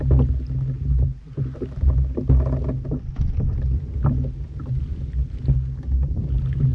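Fishing kayak on moving sea water: a low rumble of water and wind against the hull and microphone that swells and fades about twice a second, with scattered small knocks.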